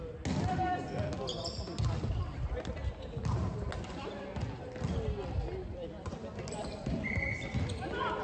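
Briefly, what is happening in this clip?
Indoor volleyball rally in a sports hall: the ball is struck and thuds repeatedly, sneakers squeak briefly on the wooden court, and players call out, all echoing in the hall.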